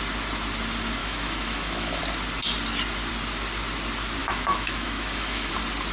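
Kitchen bowls clinking as they are handled and set down on a stone counter: one sharp clink about two and a half seconds in and two softer ones near the end, over a steady low hum.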